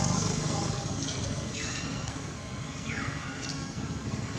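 A motor vehicle passing close and fading away, then three falling whistled calls about a second apart over a steady low hum.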